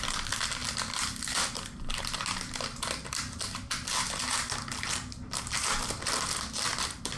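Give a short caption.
Wrappers of 2017-18 Upper Deck Series 1 hockey card packs crinkling and tearing as the packs are opened.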